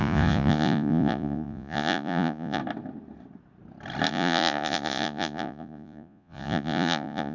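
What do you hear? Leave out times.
BMW M2 Competition's twin-turbo inline-six through an aftermarket cat-back exhaust.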